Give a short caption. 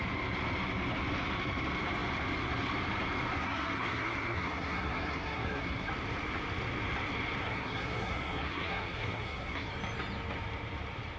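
Small green BR diesel shunter hauling passenger coaches past, its engine running steadily as the coaches roll by on the rails.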